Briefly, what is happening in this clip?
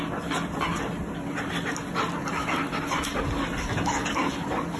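Two Labrador retrievers play-wrestling, panting hard with scattered short scuffling and mouthing noises.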